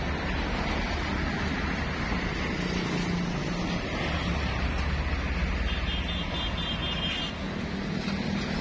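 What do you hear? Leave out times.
Heavy road traffic passing close by: diesel container trucks and tanker trucks mixed with motor scooters, a continuous blend of engine and tyre noise whose low engine sound swells and fades as each truck goes by.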